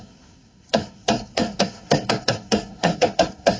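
Stylus tapping and clicking against a tablet screen while handwriting: a quick, uneven run of sharp clicks, several a second, starting about a second in.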